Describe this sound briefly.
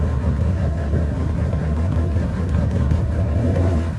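Can-Am Outlander 650 ATV's V-twin engine revving up as it pulls away.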